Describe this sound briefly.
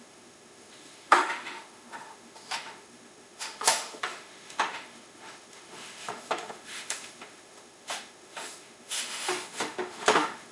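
Irregular clicks, knocks and light clatter as the shaft sections of a Garrett Ace 350 metal detector are handled and fitted back together.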